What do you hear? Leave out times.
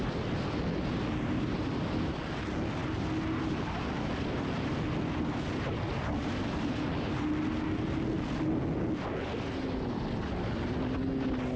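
Loud wind rush over the helmet-mounted camera at high speed. As the bike slows, the Kawasaki ZX14R's inline-four engine with Akrapovic exhaust comes through, its note falling steadily.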